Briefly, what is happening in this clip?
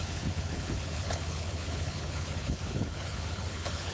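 Dodge Ram 1500 engine idling steadily, run with the radiator open to circulate water through the newly replaced radiator.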